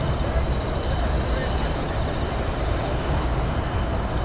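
Steady outdoor background noise: a low rumble with a faint murmur of indistinct voices.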